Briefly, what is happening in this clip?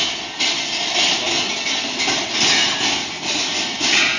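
Automated propane cylinder exchange vending machine working through an exchange, its internal mechanism moving the returned empty cylinder and delivering a full one.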